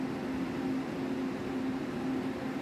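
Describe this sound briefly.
Orange-and-cream Taiwan Railways Chu-Kuang express coaches rolling slowly along the platform: a steady rumble with an unbroken low hum.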